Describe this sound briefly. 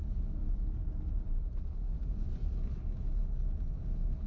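Steady low rumble of a car driving on a wet road, heard from inside the cabin: engine hum under tyre noise.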